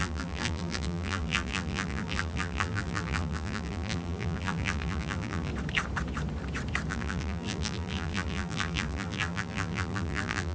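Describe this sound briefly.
Richardson's ground squirrel eating a piece of cucumber: a continuous run of quick, crisp little crunches as it nibbles.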